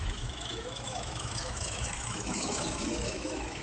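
Engines of tipper lorries and excavators running at a distance, under a low, uneven rumble on the microphone. Voices come in briefly past the middle.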